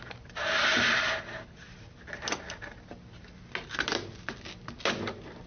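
Water-activated paper tape pulled out of a manual gummed-tape dispenser in two noisy pulls about a second apart, followed by scattered clicks and taps as the strip is handled at the serrated cutting blade, with one sharp click near the end.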